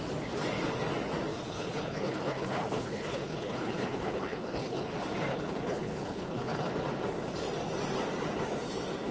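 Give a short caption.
New York City subway trains running through the station: a steady heavy rumble of cars on the rails.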